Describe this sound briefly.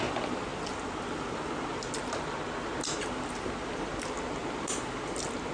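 Close-up eating sounds of two people eating rice and chicken curry by hand: soft chewing, wet mouth and finger sounds and small clicks scattered over a steady background hiss.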